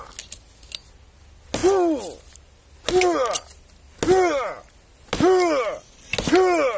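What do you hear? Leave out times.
Hatchet chopping into a rotten log.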